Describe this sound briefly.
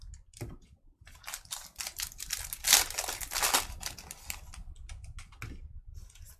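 Trading cards and foil pack wrappers being handled: irregular short rustles and light clicks of card stock sliding and being flipped over.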